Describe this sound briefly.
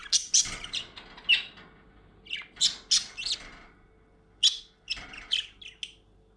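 Budgerigar chattering.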